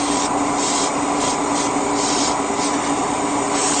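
Airbrush spraying paint in about six short bursts of hiss, each well under a second, over the steady hum of a spray booth's extraction fan.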